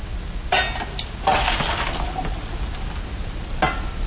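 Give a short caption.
Aluminium cookpot and its lid being handled: several separate metal knocks and clinks.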